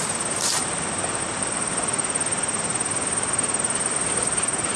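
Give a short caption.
Insects trilling, one high, continuous and rapidly pulsing note.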